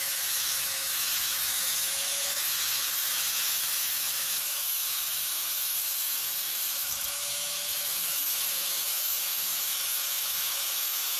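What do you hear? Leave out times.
Angle grinder with a flap disc running steadily with a whine, grinding a steel plier.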